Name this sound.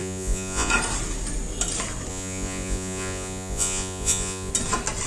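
spatula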